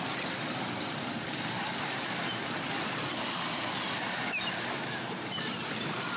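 Surf washing steadily on the shore, with scattered short calls from a flock of gulls overhead, a few more of them together near the end.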